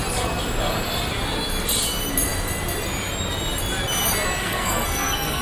yokohama, chinatown, man with bell
At the west side entrance to Yokohama chinatown. A chinese man with a bell announcing his shops goods. In the background steps and voices of passengers.
international city scapes - social ambiences and topographic field recordings